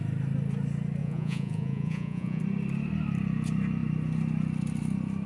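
An engine running close by: a steady low rumble with an even pulse, easing off near the end.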